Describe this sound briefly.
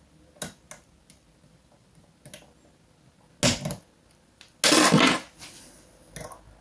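Lock pick and tension tool working the sliders of an Evva 3KS slider lock held in a vise.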